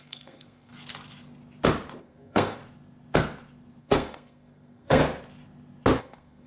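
A metal baking pan full of cake batter is knocked down on the counter six times, about once a second, each knock with a short metallic ring, to bring air bubbles out of the batter. Light handling clicks come before the knocks.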